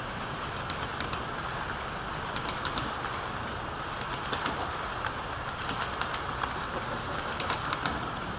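Model freight train rolling past: a steady rolling hum from the wheels on the track, with clusters of light clicking every second or two as the cars' wheel sets pass over rail joints.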